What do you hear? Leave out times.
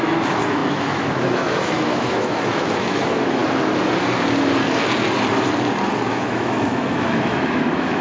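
A pack of Sportsman stock cars racing on a short oval: many engines running together in a continuous drone that wavers as the cars pass.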